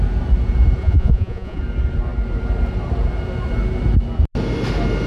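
Fire appliance engine running steadily, a low rumble with a constant whine over it, with wind buffeting the microphone. The sound drops out for a moment near the end.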